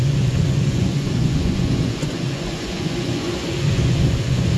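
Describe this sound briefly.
Outboard motor running steadily at cruising speed with the boat on the plane, over the rush of water and wind rumbling on the microphone.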